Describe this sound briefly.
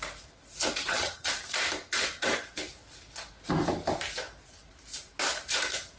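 Tarot deck being shuffled by hand: faint quick runs of card slaps and rustles in bursts, with short pauses between them.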